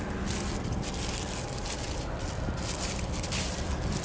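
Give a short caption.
Plastic filter packaging crinkling and rustling in irregular crackles as new cab air filters are unwrapped by hand, over a steady low rumble.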